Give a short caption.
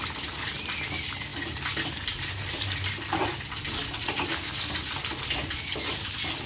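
A spatula stirring boiled chickpeas through freshly added hot water and masala in a non-stick pan: wet sloshing and soft scraping in irregular strokes, over a steady low hum.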